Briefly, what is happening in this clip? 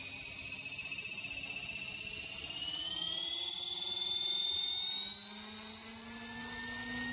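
Align T-REX 600 radio-controlled helicopter spooling up.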